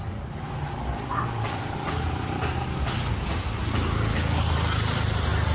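A road vehicle passing on the street, its engine rumble and tyre noise growing louder to a peak about four to five seconds in, with a few light clicks before that.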